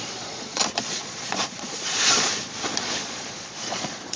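A few faint, sharp plastic clicks over a low hiss: creaking from the dashboard trim around the Audi A6's climate control panel. It is the kind of creak heard somewhere in the dash after the panel has been taken out and put back, which the owner suspects comes from broken clips.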